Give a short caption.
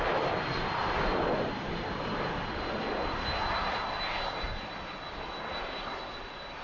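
Boeing 737-800's CFM56-7B jet engines during the landing roll: a steady rushing noise under a high, steady whine.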